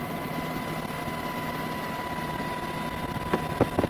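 Steady engine drone with a rushing noise and a faint steady high whine. A few sharp clicks come near the end.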